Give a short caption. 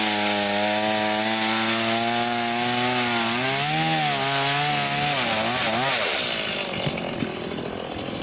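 Cordless power drill running in several separate runs, the motor whine dipping and wobbling in pitch under load as it drives screws into wooden fence runners.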